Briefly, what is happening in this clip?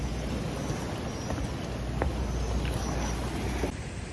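Boat engine running steadily, heard from on deck, a constant low rumble with rushing noise over it.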